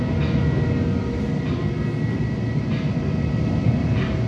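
Steady low rumble of airport apron noise with a thin, steady high whine on top, from parked airliners and ground equipment running at the gates.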